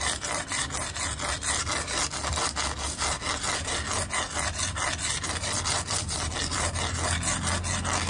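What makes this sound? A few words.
knife sharpener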